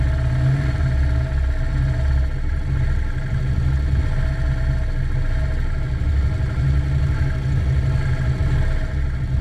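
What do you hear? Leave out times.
Police motorcycle engine running steadily at a slow riding pace, heard close up from a camera mounted on the bike, with the engines of other escort motorcycles riding just ahead. Its note is steady and low.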